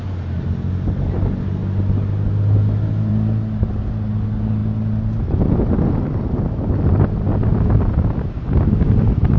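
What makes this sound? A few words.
tuk-tuk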